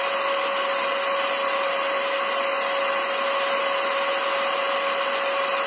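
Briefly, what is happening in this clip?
Small high-speed electric motor running steadily: a constant whine over a hiss, starting abruptly and holding one speed throughout.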